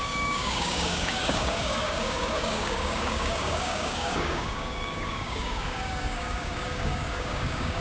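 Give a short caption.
Whine of a Tesla electric drive unit in a converted Mercedes 300CD as the car is moved at low speed.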